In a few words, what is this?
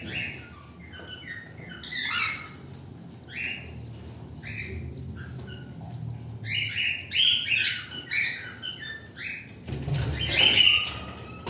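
cockatiel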